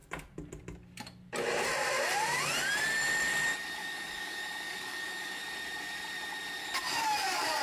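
An electric stand mixer starts up about one and a half seconds in, its motor whine rising in pitch and then holding steady while the flat beater churns a thick filling in the steel bowl. Near the end the whine falls in pitch as the motor slows. Before it starts there are a few light knocks against the bowl.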